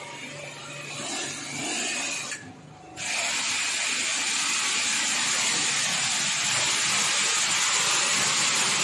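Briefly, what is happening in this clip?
Electric high-pressure hot water jet machine spraying through its lance, a loud steady hiss of the water jet with a faint hum beneath.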